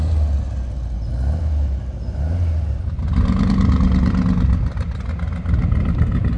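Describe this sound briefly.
Car engines running close by, several in turn, the low rumble swelling and dropping as they rev and pass.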